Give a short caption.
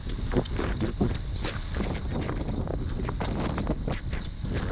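Strong wind buffeting the microphone in steady gusts, over the low running of an off-road buggy's engine as it crawls slowly up a rock ledge.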